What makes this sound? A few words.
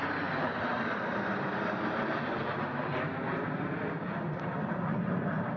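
jet aircraft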